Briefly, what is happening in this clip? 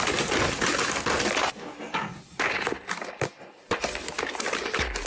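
Plastic-wrapped snack packets crinkling and clattering as handfuls are dropped into plastic storage bins, in several separate bursts with short gaps between them.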